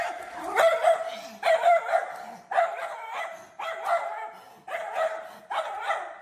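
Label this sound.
dog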